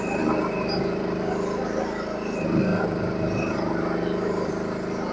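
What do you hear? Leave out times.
Mini excavator's small gasoline engine running at a steady speed while the arm and bucket are worked with the hand levers.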